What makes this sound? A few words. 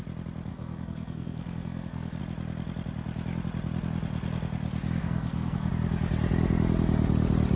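motorcycle engine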